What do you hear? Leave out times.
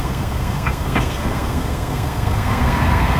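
Inside a moving Scania K124 city bus: the rear-mounted straight-six diesel running with steady road noise.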